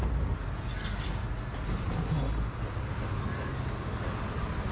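Steady street traffic noise: a continuous low rumble of passing vehicles under a general haze of urban noise.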